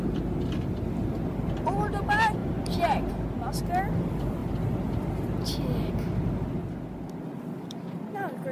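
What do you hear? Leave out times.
Airliner cabin noise.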